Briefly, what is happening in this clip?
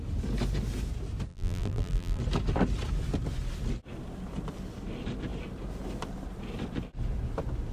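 Road noise inside a moving car on snow-covered streets: a low engine and tyre rumble with a hiss on top. It comes in several short clips cut together, the level jumping up or down at each cut.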